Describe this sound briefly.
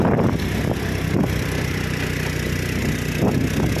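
A vehicle travelling along a road, its engine running steadily under road and wind noise.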